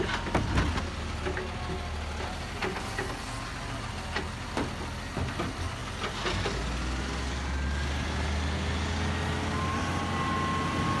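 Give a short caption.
Side-loading garbage truck running at the kerb.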